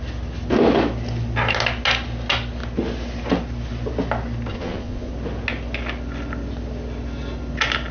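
Light metallic clinks and taps at irregular intervals as the front sprocket cover's bolts are handled and fitted by hand, over a faint steady low hum.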